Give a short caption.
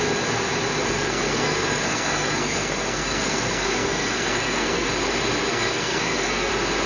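Machinery of a roller line running: loud, steady noise of motors and cooling fans with a thin steady whine high up.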